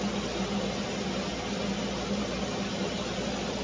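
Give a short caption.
Steady, unchanging machine hum with a low drone and no distinct knocks or clicks.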